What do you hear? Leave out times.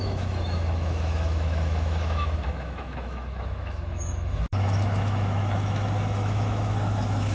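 Heavy diesel engine of earth-moving machinery running steadily under load.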